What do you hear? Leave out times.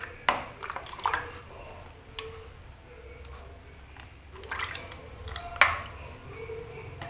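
Lemon juice concentrate ladled into a plastic storage box.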